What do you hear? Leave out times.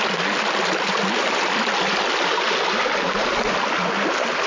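Shallow stream babbling steadily over stones, with a few short sharp clicks.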